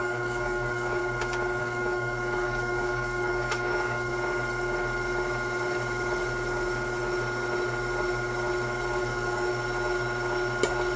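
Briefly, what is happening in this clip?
Ultra wet grinder running with its atta kneader attachment: a steady motor hum while the turning stainless drum tumbles crumbly wheat dough against the kneading arm. A few short, sharp knocks come through now and then.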